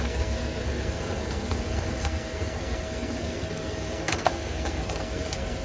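Steady hum of an electric fan running in the room, with a few light clicks of small screws and a screwdriver being handled. The clearest click comes about four seconds in.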